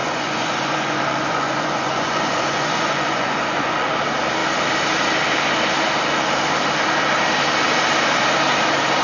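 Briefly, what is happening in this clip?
Diesel engine of a Kenworth prime mover hauling an oversize CAT 785C mining dump truck load, running steadily and growing gradually louder as it approaches.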